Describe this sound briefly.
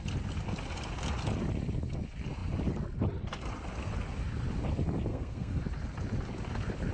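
Wind rumbling on an action camera's microphone as a Cube Stereo mountain bike rolls fast down a dirt and gravel trail, with the tyres crunching and the bike clattering over stones many times.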